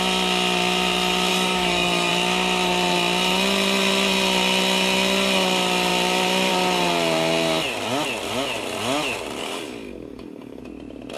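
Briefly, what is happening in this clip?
A gasoline chainsaw cutting into a log.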